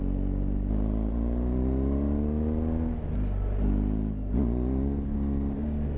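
BMW GS Adventure's boxer-twin engine pulling under acceleration. The pitch climbs, breaks and drops a little past the middle at a gear change, then climbs again and levels off near the end.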